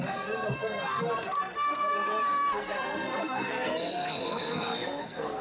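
Several voices shouting and yelling from a football team's sideline, overlapping, with drawn-out calls held for about a second.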